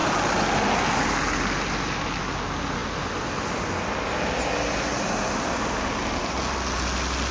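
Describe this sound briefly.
Road traffic: cars, vans and trucks driving past on a slushy road. Tyre noise swells and fades several times as vehicles pass, over a low engine rumble.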